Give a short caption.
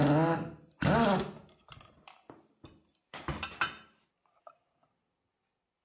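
A power tool drives the centre screw of a crankcase splitter puller in about three bursts, its motor pitch wavering under load as the two-stroke crankcase halves are forced apart. A few light metal knocks and clinks follow as the freed aluminium case half is handled.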